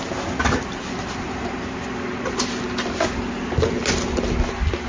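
Cardboard box flaps being folded open and handled, with a few scattered knocks and rustles over a faint steady hum.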